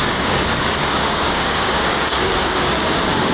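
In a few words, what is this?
rain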